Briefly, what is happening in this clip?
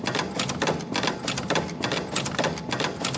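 YHM EF-210 CNC extension spring machine forming German-hook extension springs from 0.5 mm wire at about 70 springs a minute. Its tooling clicks and clatters in a fast, steady rhythm over a low mechanical hum.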